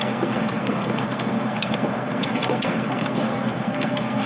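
Computer keyboard keys tapped irregularly, a scatter of sharp clicks over a faint steady hum.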